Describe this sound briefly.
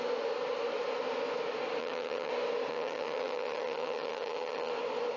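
British Rail Class 91 electric locomotive humming steadily as it stands at the platform and begins to pull away slowly.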